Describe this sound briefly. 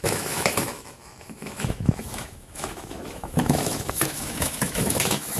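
An Alaskan Malamute tearing apart a cardboard box with its teeth and paws: irregular bursts of ripping and crunching cardboard, with short pauses between.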